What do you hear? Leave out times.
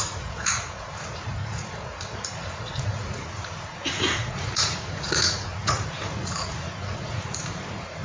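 Hands being rubbed and pressed together, with a string of short, sharp, irregular clicks.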